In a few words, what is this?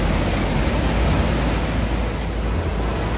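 stream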